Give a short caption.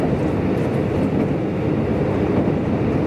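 Diesel express railcar heard from inside the cabin while under way: a steady low engine drone over the rumble of wheels on rail.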